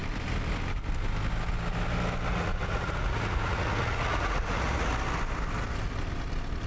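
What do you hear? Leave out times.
Tractor engines running steadily.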